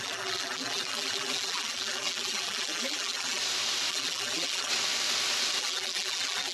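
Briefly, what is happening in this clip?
Kitchen tap water running into a stainless steel colander in the sink, rinsing cooked noodles and broccoli.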